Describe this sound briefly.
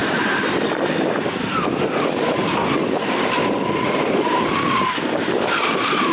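Heavy diesel dump truck running as its hydraulic hoist tips the loaded bed and soil slides out.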